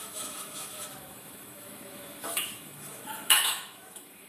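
Perforated stainless-steel steamer plate being rubbed with oil by hand, a soft rubbing, then the plate clinking twice against metal: a lighter knock about two and a half seconds in and a louder ringing clank about a second later.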